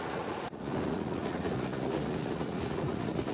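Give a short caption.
Pak Business Express passenger train running on the rails, its wheels clattering over rail joints and points as it crosses from the loop line onto the main line: a steady rumble with clickety-clack.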